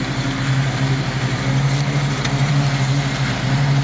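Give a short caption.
Ride-on lawn tractor engine running steadily under load while its mower deck cuts through blackberry brambles.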